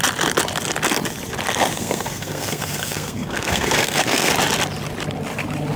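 Plastic groundbait packet crinkling as it is handled and tipped out, dry groundbait pouring into a plastic bucket, in a run of small irregular crackles.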